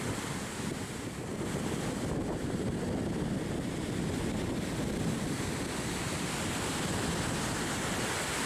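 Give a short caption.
Wind buffeting the microphone over the steady wash of surf breaking on the shore.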